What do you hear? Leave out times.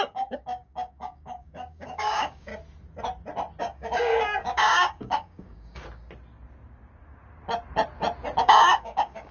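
Domestic chickens clucking, with a rooster crowing several times in long, loud calls.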